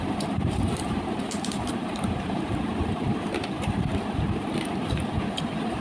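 Steady low background rumble with faint scattered clicks and smacks from fried fish being pulled apart by hand and chewed.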